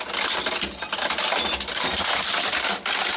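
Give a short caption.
Twin-shaft shredder's cutter discs chewing up a plastic printer: a continuous, dense clatter of cracking plastic and snapping metal.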